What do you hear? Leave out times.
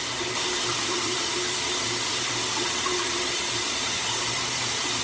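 Water running steadily, an even hiss with a faint low hum beneath it and a few small ticks.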